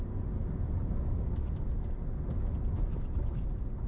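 Steady low engine and road drone inside the cab of a pickup powered by the 3.0-litre Duramax LM2 inline-six turbodiesel, working under load while towing a trailer uphill.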